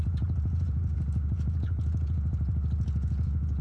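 Car engine idling steadily, heard from inside the cabin as a low, even hum with a fine regular pulse.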